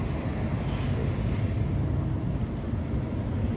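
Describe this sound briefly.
Steady low rumble of idling semi-truck diesel engines.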